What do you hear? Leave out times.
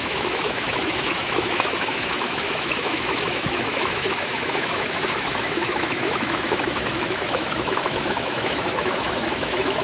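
Small woodland stream trickling and babbling over rocks, a steady, even run of water.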